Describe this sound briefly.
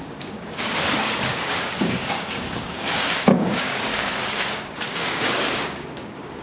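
Cardboard TV box and plastic wrapping being handled: bouts of rustling and crinkling broken by several knocks and thuds as the box is pulled off and the television lifted out.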